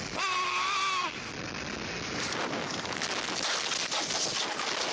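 A man's frightened cry, a single held high-pitched 'aaah' lasting about a second, over wind rushing on the microphone as a moped runs down a slope with the rider's hands off the bars. About halfway through comes a crash: rough scraping and knocking as the moped and the camera hit and tumble along the road.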